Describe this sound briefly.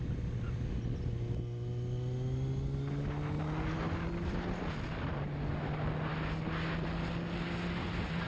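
Motorcycle engine running under way, its note wavering with the throttle, with wind rushing over the microphone.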